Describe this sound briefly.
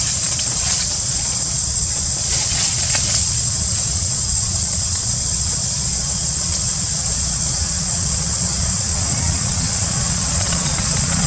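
Steady high-pitched drone of insects in the forest, with a low rumble underneath.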